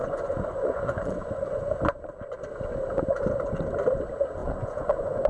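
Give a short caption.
Underwater pool noise picked up by a submerged camera: a steady muffled rush full of small clicks and knocks from the players and their sticks.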